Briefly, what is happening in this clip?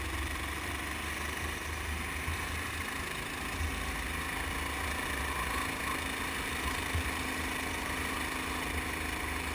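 Go-kart engine running at speed, heard from the driver's seat, its pitch rising and falling through the corners. A heavy, steady low rumble of wind on the microphone runs under it.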